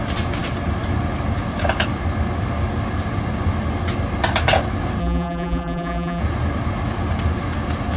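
Scissors snipping open packets of yeast: a couple of sharp snips and crinkles about one and a half seconds in and a louder cluster between three and a half and four and a half seconds in, over a steady background hum.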